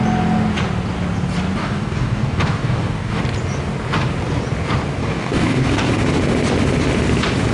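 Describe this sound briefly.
1928 German-built steam locomotive drawing near at low speed: a low steady rumble.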